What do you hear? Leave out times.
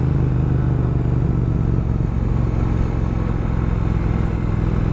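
Engine of a Triumph parallel-twin classic motorcycle running steadily under the rider while cruising.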